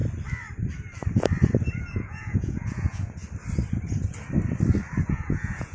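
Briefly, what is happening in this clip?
Crows cawing repeatedly, over close rustling and crackling as dry twigs are handled and laid onto a small fire.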